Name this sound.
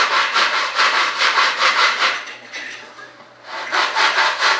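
sandpaper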